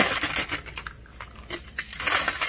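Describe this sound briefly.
Tweezers and a fork scraping, tapping and picking at small items on a foil-lined aluminium tray, the foil crinkling.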